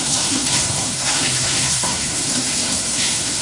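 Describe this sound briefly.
Kitchen tap running steadily into a stainless steel sink, with hands rinsing wood ear mushrooms under the stream and small irregular splashes.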